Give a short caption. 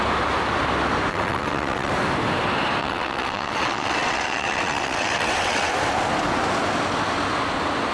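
Airbus A350-900 airliner's Rolls-Royce Trent XWB jet engines through a landing: a steady rushing roar from final approach through touchdown and rollout.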